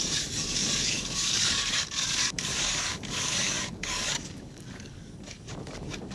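Hand-cranked ice auger cutting into ice: a steady scraping grind that drops off about two-thirds of the way through. Underneath is a low rumble of wind buffeting a GoPro microphone that has wind reduction switched off (stereo mode).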